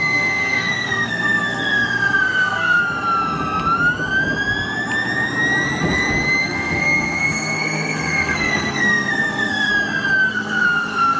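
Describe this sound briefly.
Ambulance siren sounding a slow wail.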